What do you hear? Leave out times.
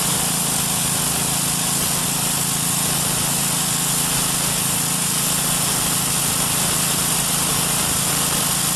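Troy-Bilt 2200 psi gas pressure washer running steadily, its high-pressure water jet from an oscillating tip hissing against concrete.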